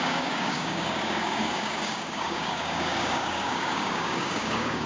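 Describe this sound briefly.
Tractor-trailer pulling out.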